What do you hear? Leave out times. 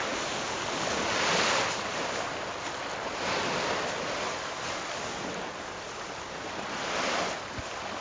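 A dense crowd of tra catfish (pangasius) thrashing and splashing at the surface in a feeding frenzy as pellet feed is poured in: a steady churning splash with a few brief louder surges.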